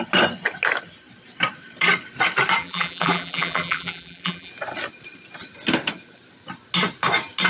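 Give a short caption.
Chopped garlic sizzling in hot oil in a wok.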